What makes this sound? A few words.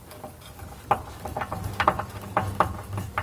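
screwdriver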